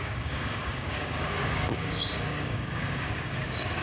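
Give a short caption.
Steady low rumble of a running engine or machine.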